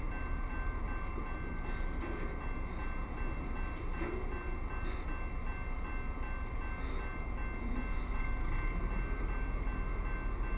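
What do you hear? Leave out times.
Railroad grade-crossing warning bell ringing continuously, with a low steady rumble underneath.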